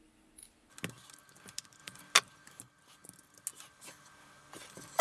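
Side cutters snipping through the plastic back casing of a GoPro Hero 6: scattered sharp clicks, the loudest about two seconds in. Near the end comes a loud squeaky creak of the plastic shell being worked apart.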